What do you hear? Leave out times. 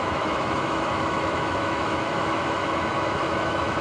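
Sur-Ron X electric dirt bike underway, its noisy-bearing drivetrain whining in several steady tones over tyre and wind noise; the tones sink and fade as the bike slows to a stop.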